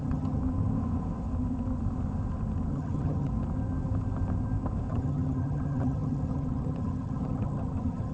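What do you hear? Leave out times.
A Pontiac Fiero's engine running steadily while the car rolls slowly, heard from inside the cabin.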